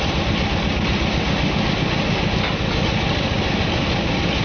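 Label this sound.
band sawmill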